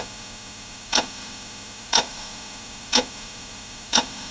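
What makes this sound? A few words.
clock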